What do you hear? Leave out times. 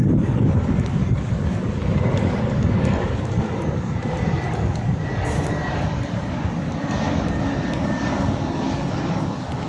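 Jet airliner passing overhead.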